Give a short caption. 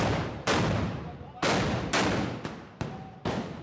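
Black-powder arquebuses firing in a rapid volley.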